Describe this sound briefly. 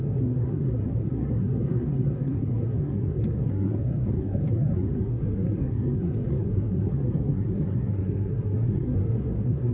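Jet airliner cabin noise in cruise or descent: the steady roar of the turbofan engines and the airflow, heard from inside the cabin at a window seat, with a steady hum running through it.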